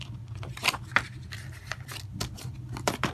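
Plastic Blu-ray case being handled and closed: a scattering of light, irregular clicks and taps.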